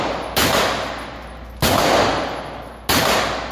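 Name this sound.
gunshot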